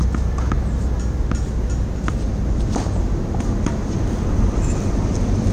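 Tennis balls being hit with rackets and bouncing on a hard court: scattered faint pops, with two sharp, louder pops, the first a little past two and a half seconds in and the second under a second later.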